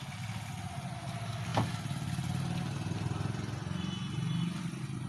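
An engine running steadily with a low, even rumble that grows a little louder, and one sharp click about one and a half seconds in.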